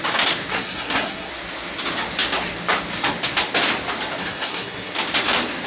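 Small irregular clicks, taps and rustles of hands handling small objects, a doll and makeup items, on a tabletop.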